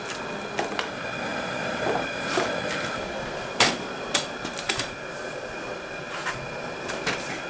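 Scattered light knocks and clicks of a thin cedar plank being handled and pressed against a wooden bending form, the sharpest knock about three and a half seconds in, over a steady background hum with a faint high whine.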